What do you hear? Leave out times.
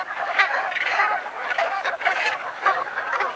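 A large flock of dark-bellied Brent geese calling, a steady chorus of many short, overlapping calls.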